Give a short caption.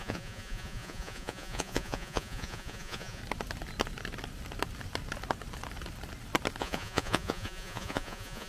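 Heavy rain drumming on a clear plastic umbrella overhead.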